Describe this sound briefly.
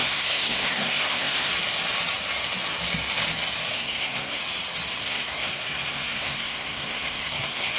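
Spice paste with garlic sizzling as it fries in a wok, with a metal spatula scraping and stirring against the pan.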